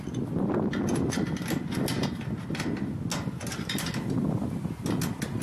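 Light, irregular metallic clicks and clinks, several a second, of a small open-end wrench working a nut and bolt on a steel generator frame, over a low background rumble.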